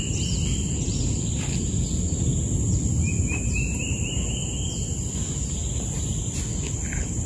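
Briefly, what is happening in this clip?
Outdoor ambience: a steady high-pitched insect drone over a low rumble of background noise.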